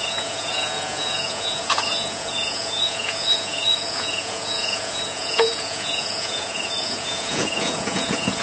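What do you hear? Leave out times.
Night insect chorus of crickets and other insects.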